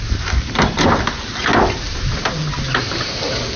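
A 1989 Toyota MR2's door being opened: two sharp latch clicks about a second and one and a half seconds in, then a lighter click a second later.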